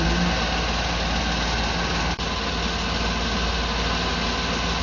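Steady machine hum with several constant tones and a strong low rumble, broken by a split-second dropout about two seconds in.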